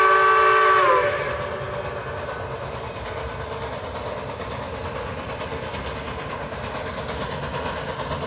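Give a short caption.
A Durango and Silverton K-28 narrow-gauge steam train passing close, its exhaust and wheels clattering loudly.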